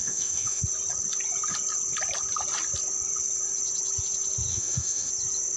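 Steady high-pitched drone of insects, with light splashes and knocks from a fish being handled in shallow water.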